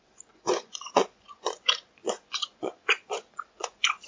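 Crisp skin of McDonald's fried chicken crunching as it is bitten and chewed: a quick run of sharp crunches, about three a second, starting just under a second in.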